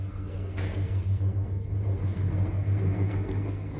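Passenger lift car travelling between floors: a steady low hum from the drive, with a faint high whine coming in about a second in.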